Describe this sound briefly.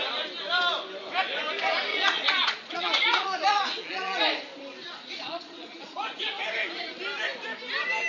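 Many overlapping voices shouting and chattering: young footballers calling to each other on the pitch, mixed with spectators' talk in the stand.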